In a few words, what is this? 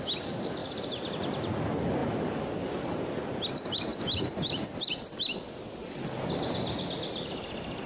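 bird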